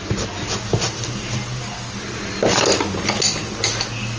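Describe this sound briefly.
Coloured pencil scratching on drawing paper in rapid, quiet back-and-forth shading strokes.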